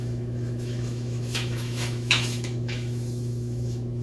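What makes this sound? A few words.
electrical hum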